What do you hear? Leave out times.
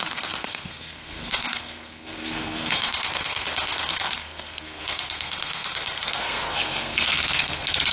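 Airsoft guns firing in several rapid bursts of clicking shots.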